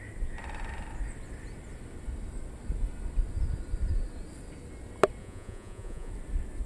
Thomayerovy Sady, soundscape with icescaters
winter days with woodpecker and poeple scating on the Vltava river
prague favourite sounds